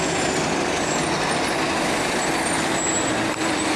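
Steady street noise from road traffic, an even hiss with no single event standing out, and one brief click near the end.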